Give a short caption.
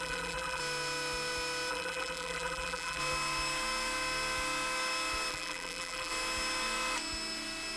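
Ryobi rotary tool station's flexible-shaft handpiece running at a steady high speed, a constant whine as its bit cuts out the visor opening of a helmet shell.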